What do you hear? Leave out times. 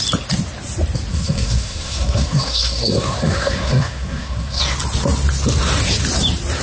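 English bulldog puppy chewing and gnawing on a dry stick: scattered short clicks of the wood in its mouth, mixed with the puppy's own breathing noises.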